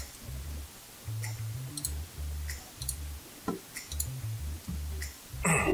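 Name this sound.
computer mouse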